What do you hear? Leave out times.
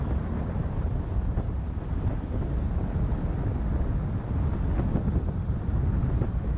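Wind buffeting the microphone of a camera mounted outside a moving 4WD, over a steady low rumble of road and tyre noise.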